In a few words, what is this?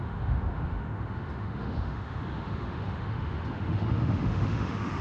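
road traffic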